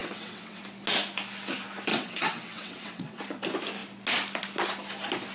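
Cardboard shipping box being opened by hand: flaps pulled apart, with the cardboard scraping and rustling. Two sharp knocks stand out, about a second in and again about three seconds later.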